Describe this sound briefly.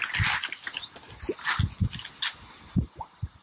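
Water splashing and a wet carp sling rustling as a large carp is eased out of the sling and held in the lake water.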